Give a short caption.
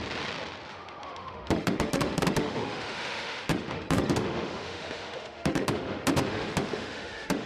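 Aerial fireworks bursting overhead: many sharp bangs, some in quick clusters, with dense crackling from the stars between them.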